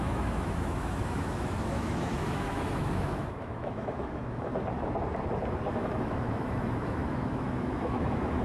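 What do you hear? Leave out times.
City street traffic noise: cars and TTC streetcars passing, a steady mix of engine and tyre noise.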